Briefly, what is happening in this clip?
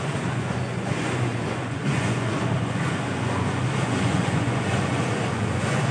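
Motor of a river cruise tour boat running steadily.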